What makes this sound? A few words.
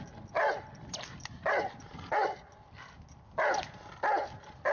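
dog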